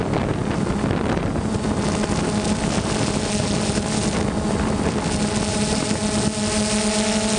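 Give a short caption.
Multirotor drone's propellers and motors whining steadily, heard from the drone's own microphone.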